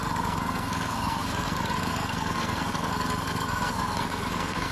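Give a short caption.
Small gasoline engine running steadily, driving a belt-driven piston pressure-washer pump.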